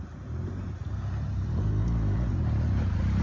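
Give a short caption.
BMW R 1200 GS adventure motorcycle's boxer-twin engine running as it rides through a shallow river, with water splashing around the wheels.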